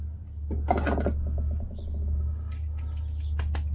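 Metal hand tools clinking and scraping on a workbench, with a cluster of handling noise about a second in and a few sharp clicks near the end, over a steady low hum.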